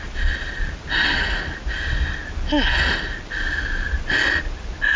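A person breathing hard, with quick breaths in and out repeating about every second or less.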